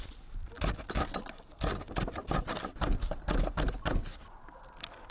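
Green onions rustling as they are pulled from the soil, then a knife chopping them on a wooden cutting board in quick sharp strokes, about four or five a second, which stop about four seconds in.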